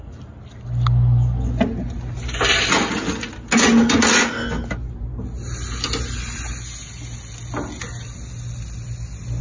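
Glassware clinking and rattling as bowls and a jar are handled. Then, from about five seconds in, a steady hiss of a seasoned picanha roast sizzling on a charcoal grill grate over hot coals, which stops sharply just before the end.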